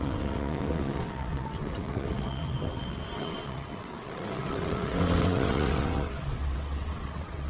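Motorcycle engine heard from the rider's seat, revving up twice as the bike accelerates through traffic, with wind and road noise on the microphone.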